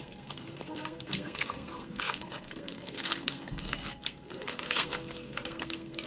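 Foil wrapper of a Pokémon trading-card booster pack crinkling and tearing as it is worked open by hand, an irregular run of sharp crackles.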